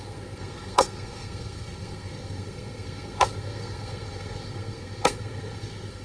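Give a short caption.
Large kitchen knife chopping through frog meat and bone onto a round wooden chopping block.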